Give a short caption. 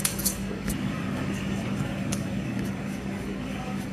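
Barber's steel scissors snipping through long hair in many quick, irregular snips, with a steady low hum underneath.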